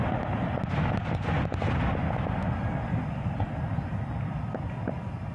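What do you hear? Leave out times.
Aerial firework shells bursting.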